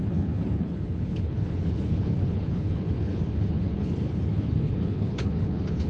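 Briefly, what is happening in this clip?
Steady low rumble of jet engines and airflow heard inside the cabin of a Boeing 787-8 airliner, with a faint steady hum on top.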